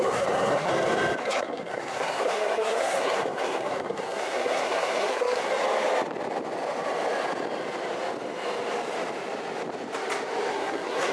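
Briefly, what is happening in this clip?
Seibu 6000-series electric train pulling into the platform and slowing, its cars passing close by. The wheels click repeatedly over the rail joints under a dense rush of running noise, with whining tones from the drive and brakes.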